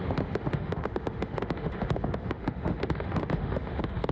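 Aerial fireworks display in a dense barrage: overlapping bangs and crackles, several a second without a break, over a continuous low rumble.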